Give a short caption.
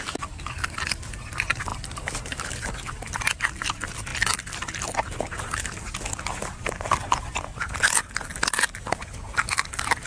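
A dog chewing and crunching grilled fish: a dense, irregular run of crunches and wet clicks of the jaws, over a steady low hum.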